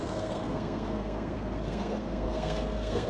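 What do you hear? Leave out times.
Newport NK300 electric kayak outboard running at full power: a thin steady whine and low hum over rushing water and wind on the microphone.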